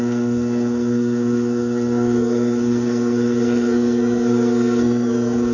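Electric pottery wheel's motor humming steadily as the wheel turns for trimming.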